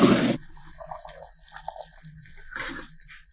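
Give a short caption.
Kitchen food-preparation sounds.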